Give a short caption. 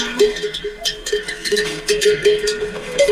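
Livestock bells clanking irregularly, many overlapping strikes ringing on.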